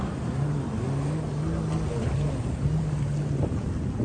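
Jet ski engine running at speed, its pitch wavering up and down with the throttle, under wind on the microphone and water spray. A few sharp thumps near the end, like the hull slapping the chop.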